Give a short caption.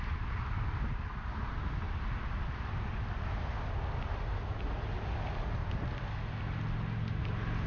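Wind buffeting the microphone of a bike-mounted camera while cycling into a headwind, a steady dense rumble.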